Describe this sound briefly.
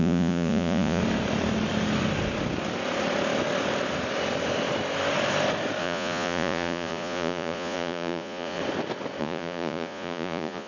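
Motorcycle engines.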